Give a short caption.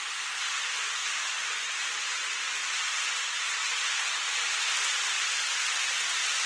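N-gauge model of an E233-series electric train running on plastic track.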